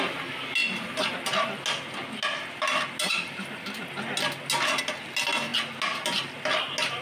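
A spoon stirring and scraping in a cooking pot: an irregular run of sharp clinks and scrapes, two or three a second.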